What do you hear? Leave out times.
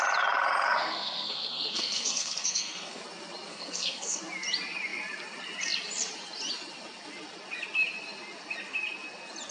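Great spotted woodpecker drumming on a tree trunk.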